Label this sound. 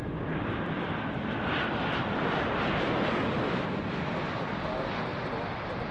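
jet airliner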